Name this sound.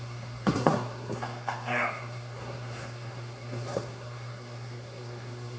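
dog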